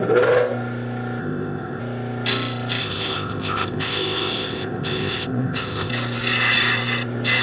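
Bench disc sander running with a steady motor hum while a small tupelo wood block is pressed against the spinning sanding disc. The wood grinds in several passes from about two and a half seconds in, with short breaks between them, as the lure body is shaped.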